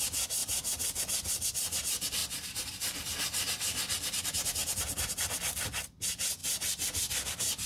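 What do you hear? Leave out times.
Stiff bristle brush scrubbing soapy lather over a Blundstone boot's rubber sole and leather upper in quick, even back-and-forth strokes with a wet, foamy hiss.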